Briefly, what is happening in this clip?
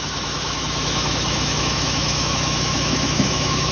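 Homemade engine-driven bandsaw mill running steadily, its blade cutting lengthwise through a mahogany log as the log is pushed along the table.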